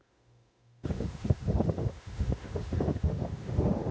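Wind buffeting a handheld camera's microphone, a loud, uneven low rumble in gusts that starts suddenly about a second in after a moment of quiet.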